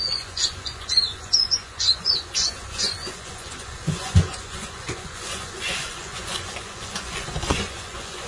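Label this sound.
rat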